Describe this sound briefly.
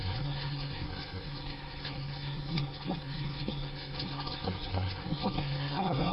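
Wild European hedgehog eating from a ceramic dish: quick, irregular chewing and smacking clicks.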